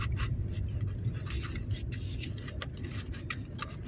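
Low, steady rumble inside a car cabin moving slowly in traffic, with scattered faint scratchy clicks and rubs.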